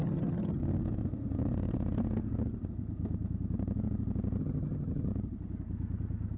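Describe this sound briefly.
Triumph Scrambler 1200 XC's parallel-twin engine running steadily while riding.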